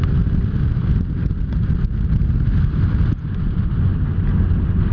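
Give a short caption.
Sports car accelerating hard from a standing start on an autocross course, its engine revving up through the gears under heavy low wind rumble on an outside-mounted camera.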